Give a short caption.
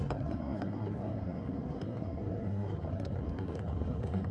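Detroit Diesel Series 60 engine of an MCI D4000 coach running steadily under way, heard from the rear seats inside the bus, with occasional clicks and rattles.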